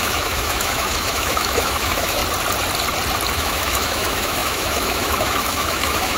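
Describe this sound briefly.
Creek water flowing steadily over a rocky bed.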